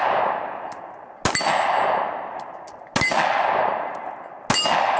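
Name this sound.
pistol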